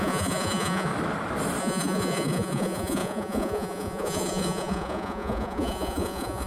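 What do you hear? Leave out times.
Train rolling through the yard tracks with its wheels squealing, over a low rumble of running gear.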